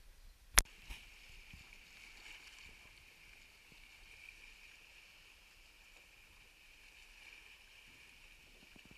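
Kayak on open lake water: a faint steady hiss of water washing and paddle splashes around the hull, with one sharp click about half a second in.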